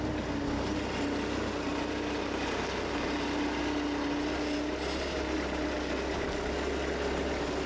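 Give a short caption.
Bobcat 773 skid-steer loader's diesel engine running steadily as the loader is driven, its engine note shifting a little with speed.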